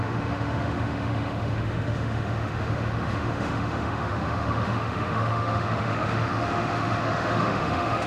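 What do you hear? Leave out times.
Melbourne tram running along a city street: a steady low electrical hum over road and wheel noise.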